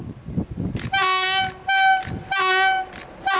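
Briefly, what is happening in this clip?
A class 60 diesel-electric freight locomotive sounds its horn: three short toots.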